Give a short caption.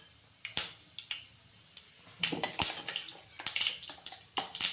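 Mustard and cumin seeds popping and crackling in hot oil in a hammered steel kadhai.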